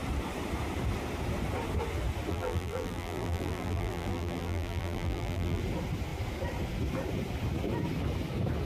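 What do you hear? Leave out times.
Fast-flowing floodwater in a swollen river rushing steadily, a loud continuous roar of water with a rough low rumble.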